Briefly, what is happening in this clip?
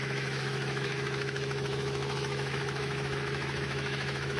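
Robinson R44 Clipper II helicopter, with its six-cylinder Lycoming piston engine and rotors running at a steady pitch as it sets down on its skids and sits running on the ground.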